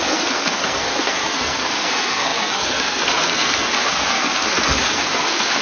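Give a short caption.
Small mountain stream rushing and splashing in little cascades between granite boulders, a steady water sound.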